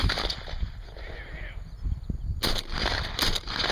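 Shotgun shots fired at passing doves: one sharp report right at the start, then two more a little under a second apart in the second half, each with a short echo.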